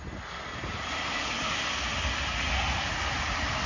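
CrossCountry Voyager diesel-electric multiple unit passing close by at speed: a loud rush of wheels on rail and air over the body over a low rumble, swelling from about half a second in and staying loud.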